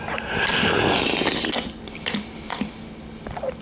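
Tea slurped from a small tasting cup: a long airy sip drawing air in with the tea, lasting about a second. A few small clicks follow.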